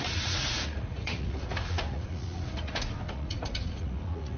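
Plastic housing of an HP LaserJet M26a laser printer being handled during reassembly: a brief scraping rasp in the first second, then a few light clicks and knocks of plastic parts. A low steady hum runs underneath.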